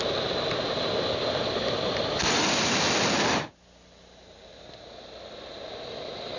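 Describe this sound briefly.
A hot air balloon's propane burner firing in bursts.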